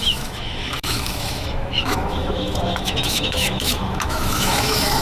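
Flat spreader scraping and rubbing white heat-sink paste across the aluminium back plate of an LED street-light PCB, in irregular rough strokes with a few small clicks.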